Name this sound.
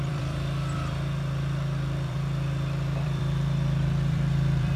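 mower engine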